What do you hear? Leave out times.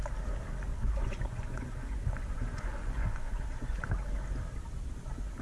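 Underwater ambience: a steady low hum with scattered clicks and crackles through the water.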